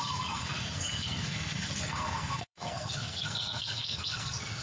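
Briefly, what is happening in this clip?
Birds calling outdoors: many short repeated calls throughout.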